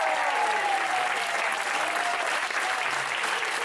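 Audience applauding, with voices calling out over the clapping.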